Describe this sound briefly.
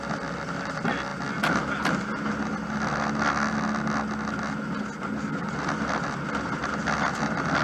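Engine and road noise of a stripped, roll-caged rally car heard from inside its bare cabin as it drives, a steady rumble and rattle.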